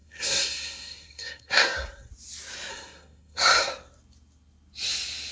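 A woman taking deep audible breaths through the mouth, four breaths in all, each lasting under a second, with short quiet gaps between them.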